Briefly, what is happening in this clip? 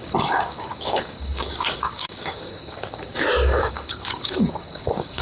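Two people eating rice with their fingers from steel plates.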